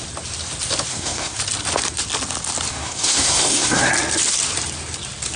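Dry twigs and dead leaves crackling and rustling as a Thai Ridgeback dog noses and digs through a brush pile, hunting for prey hidden in it. The rustling grows louder about three seconds in.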